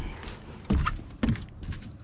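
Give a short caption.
A few knocks and thumps on a boat.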